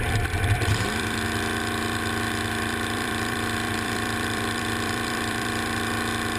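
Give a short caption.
Front-engine dragster's engine idling loudly and roughly through open headers.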